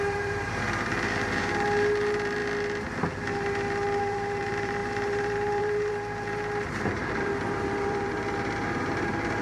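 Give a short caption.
Putzmeister 24Z concrete pump running under load as it pumps concrete up a high-rise line: a steady engine and hydraulic whine.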